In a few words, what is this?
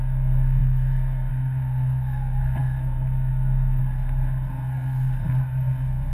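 boat engine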